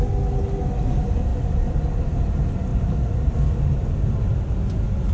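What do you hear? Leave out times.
Dubai Metro train heard from inside the carriage: a steady low rumble with a faint motor whine that slowly falls in pitch as the train slows into a station.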